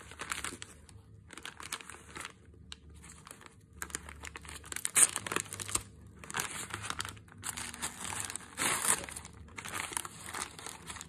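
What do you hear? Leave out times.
Newspaper wrapping crinkling and rustling as it is handled and unwrapped inside a cardboard box, in irregular crackles with a few louder scrunches.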